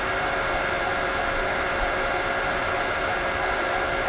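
Steady background hiss with a faint, even hum, unchanging throughout: the open microphone's noise floor between spoken lines.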